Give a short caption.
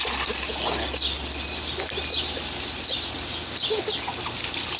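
Water from a garden hose spraying and splashing into a shallow mud puddle. A bird chirps over and over above it.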